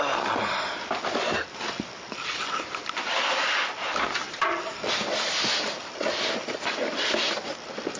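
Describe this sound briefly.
Hands handling a small cardboard box: scraping, rubbing and rustling, with many short sharp taps and clicks as the cardboard is gripped, turned and pried at.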